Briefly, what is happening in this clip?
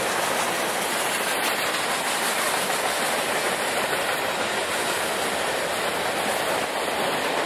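A train's cars rolling past close by: a steady, loud rush of wheel-on-rail noise.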